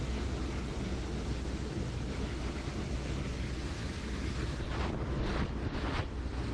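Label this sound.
wind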